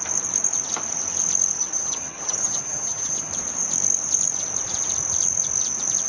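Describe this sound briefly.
Many hummingbirds buzzing around feeders: a steady, high-pitched trill of wings, dotted with many short chips, over a lower whirring hum.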